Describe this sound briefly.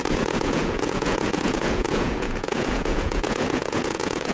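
A dense, continuous barrage of firecrackers going off, countless small bangs running together into one steady crackle with no pause.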